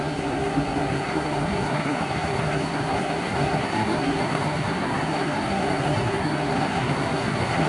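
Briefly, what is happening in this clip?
Maxxi Bimo 102 combine harvester with its corn header, its engine and harvesting machinery running steadily under load as it cuts standing corn, with a faint steady high whine over the drone.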